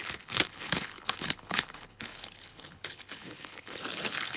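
Plastic mailer bag crinkling and rustling under hands as a parcel is opened, with a run of sharp crackles in the first two seconds and softer rustling after.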